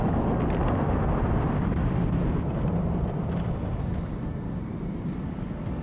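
Wind buffeting the microphone over breaking ocean surf, a steady rushing noise with a deep rumble that eases a little about halfway through.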